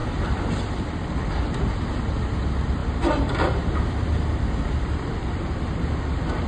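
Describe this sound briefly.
Caterpillar high-reach demolition excavator's diesel engine running steadily under load.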